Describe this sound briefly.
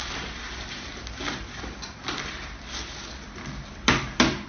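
Pink slime being pressed, rolled and gathered up on a wooden tabletop by hand, giving off scattered small clicks and pops.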